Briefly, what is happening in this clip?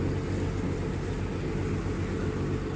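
Steady low rumble of a moving road vehicle heard from on board, with a fainter hiss of tyres on the wet road above it.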